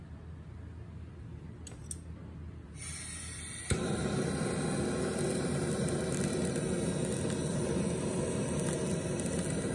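Handheld butane kitchen blowtorch searing a strip of cutlassfish: a faint hiss of gas about two and a half seconds in, a sharp ignition click about three and a half seconds in, then the flame runs with a steady, loud hiss.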